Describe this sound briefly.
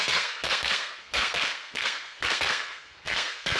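An AR-style semi-automatic carbine firing rapidly, about thirty sharp shots, mostly in quick pairs, each cracking and trailing off briefly.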